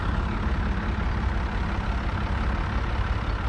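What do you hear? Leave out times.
Massey Ferguson 135's 2.5-litre three-cylinder diesel engine running steadily, with a deep rumble.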